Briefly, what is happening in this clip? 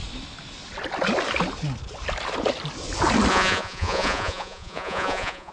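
Shallow lake water sloshing and swishing in a run of about five strokes, as someone wades through it barefoot.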